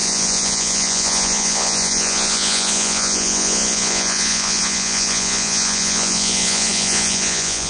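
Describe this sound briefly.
Handheld electric air blower running steadily, a constant motor hum under a strong airy hiss, as it blows dust out of a desktop computer case.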